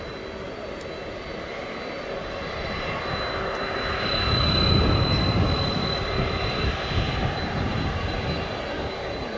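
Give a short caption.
Twin jet engines of a UPS Boeing 767 freighter running at taxi power.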